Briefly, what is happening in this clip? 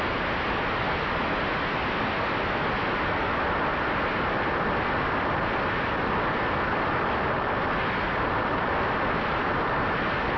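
Wind rush and motor whine picked up by a camera riding on an RC flying wing in flight.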